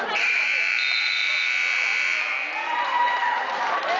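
Gym scoreboard buzzer sounding one long, steady, loud blast of a bit over two seconds that starts and stops abruptly, signalling that time has run out on the wrestling bout. Crowd voices carry on around it.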